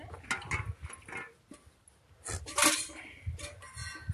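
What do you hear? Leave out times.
Goats bleating.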